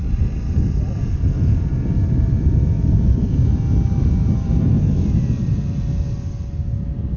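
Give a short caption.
Wind rumbling on the microphone, with a faint steady whine from a radio-controlled model glider's motor as it climbs away.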